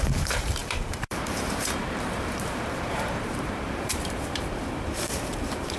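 Footsteps shuffling and rustling in dry leaf litter, with scattered sharp clicks and snaps. The sound cuts out for an instant about a second in.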